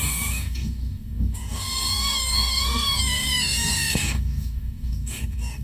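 Newborn American Bully puppies crying in high, wavering squeals. One cry ends just after the start, a long cry of two to three seconds follows, and another begins near the end.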